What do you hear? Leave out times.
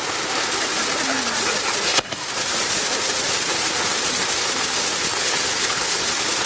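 Several ground firework fountains burning together with a steady, loud hissing rush of sparks.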